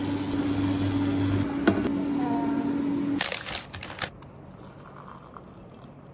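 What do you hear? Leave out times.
Kitchen sounds of breakfast cooking.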